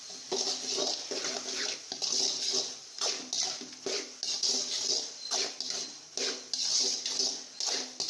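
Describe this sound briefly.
A perforated steel ladle scrapes and stirs an onion-tomato masala around a metal kadai.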